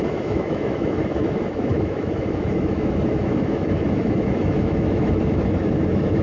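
Engine of a large conveyor machine running steadily, with strong wind buffeting the microphone in a snowstorm, gusting unevenly at the low end.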